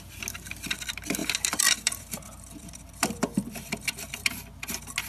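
Irregular small metallic clicks, taps and scrapes as an old doorbell transformer's mounting nut is loosened by hand and the transformer is worked free of a metal junction box, with a sharper cluster of clicks a little past halfway.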